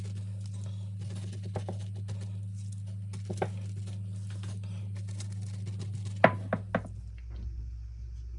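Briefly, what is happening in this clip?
Silicone pastry brush dabbing and stroking garlic butter onto baked bread knots: small, irregular wet taps and clicks.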